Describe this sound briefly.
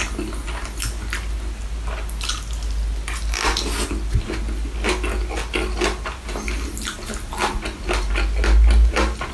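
Close-miked chewing of Chapagetti black bean instant noodles and green onion kimchi, many small wet clicks and smacks of the mouth.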